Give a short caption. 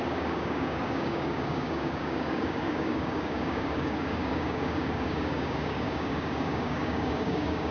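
Alstom NS-93 rubber-tyred metro train running at speed through a tunnel, heard from inside: a steady rumble and hiss of the running gear with motor hum.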